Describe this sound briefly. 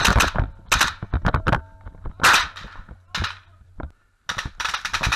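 Rifle gunfire: single shots and short rapid bursts.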